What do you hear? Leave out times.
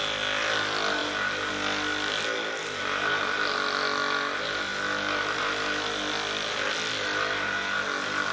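Hypervolt percussive massage gun running steadily, its motor hum held at an even pitch as the head is pressed into the muscles around the shoulder blade.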